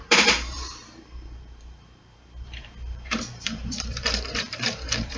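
Light clicks and taps of a precision screwdriver and small plastic parts on a Kato No. 6 turnout's plastic base. There is one sharper knock less than half a second in, then a run of quick, irregular clicks over the last two and a half seconds as a tiny screw is driven in.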